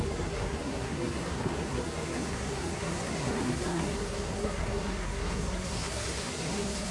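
Kobelco SK200 long-reach excavator's diesel engine running steadily under hydraulic load as the boom and arm swing and lower the bucket. A higher hiss joins in about six seconds in.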